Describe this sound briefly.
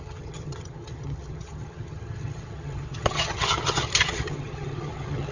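Gritty potting soil being scooped with a plastic scoop and pushed and trickled into the gaps of a broken ceramic jar. The sound is soft scraping and pouring with scattered light clicks and taps.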